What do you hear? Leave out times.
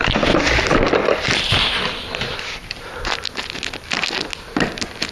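Plastic packaging bags crinkling and crackling as they are handled and cut open with scissors, with many short sharp clicks and snaps at irregular intervals.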